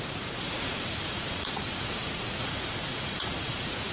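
Two sharp single clicks of a computer mouse, one about one and a half seconds in and another nearly two seconds later, over quiet room tone.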